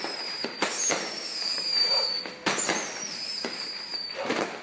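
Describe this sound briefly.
Consumer aerial fireworks cakes firing.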